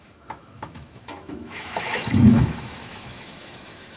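A few light clicks, then water running from a tap, swelling about two seconds in and going on steadily.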